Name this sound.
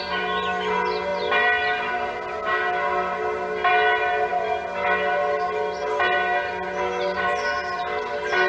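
church bell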